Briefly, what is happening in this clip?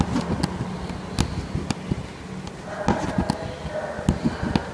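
Aari hook needle punching in and out of taut silk fabric while chain-stitching with gold zari thread.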